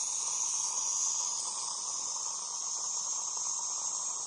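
Tassimo pod coffee machine brewing: its pump runs with a steady hum and hiss as coffee fills a glass mug, easing off slightly near the end.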